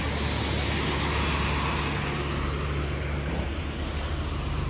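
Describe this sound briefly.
Heavy trucks passing on an interstate highway, a steady low engine drone that swells as they go by, with a truck horn tooted briefly.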